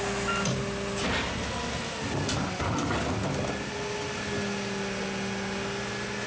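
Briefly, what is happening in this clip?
Natural-gas garbage truck engine running at steady raised revs.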